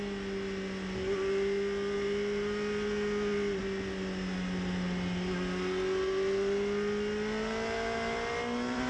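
Yamaha YZF-R1's 20-valve inline-four engine pulling along at road speed, heard from on the bike with wind noise under it. The engine note sags slightly at first, holds steady, then rises toward the end, stepping up in pitch about eight seconds in.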